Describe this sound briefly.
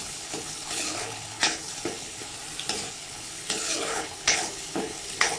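Green chillies, garlic and curry leaves sizzling in hot oil in a kadhai, a ladle stirring them with frequent irregular scrapes and taps against the pan.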